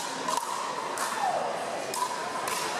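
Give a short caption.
Pickleball paddles striking a plastic ball in a rally.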